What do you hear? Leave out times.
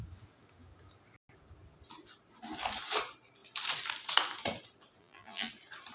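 Plastic wrap and cardboard packing rustling and crinkling in short, irregular bursts as parts are handled inside the box.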